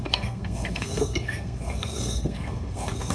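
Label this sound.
bicycle pump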